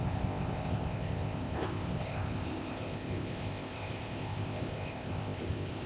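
New York City subway train at a station platform: a loud, steady low hum with a few faint steady tones above it.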